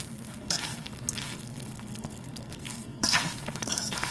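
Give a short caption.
A hand mixing oiled sweet potato glass noodles with vegetables and beef in a stainless steel bowl. It makes soft, wet squishing sounds in irregular bursts.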